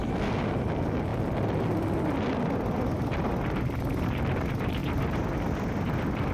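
Motorcycle riding at road speed: the engine running under steady wind rushing over the on-board microphone.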